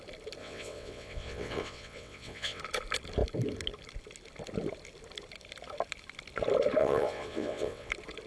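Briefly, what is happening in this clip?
Underwater sound through a waterproof camera housing: muffled water movement and bubbling, with scattered clicks and knocks. A few louder swishes stand out.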